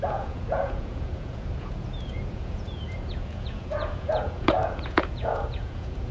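Short animal calls in two bouts of four or five, about two a second, with faint high bird chirps between the bouts. Two sharp clicks come during the second bout, about four and a half seconds in, and are the loudest sounds.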